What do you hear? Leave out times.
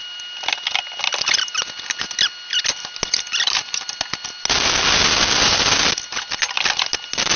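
Scattered sharp clicks and taps of scrap metal parts being handled.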